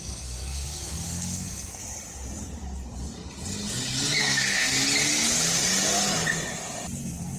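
Classic cars pulling away one after another over cobblestones, engines rising in pitch as they accelerate. The loudest stretch comes about halfway through, as one passes close with a hiss of tyres on the stones.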